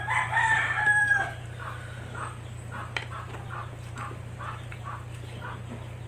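Rooster crowing once near the start, a loud call lasting about a second and a half.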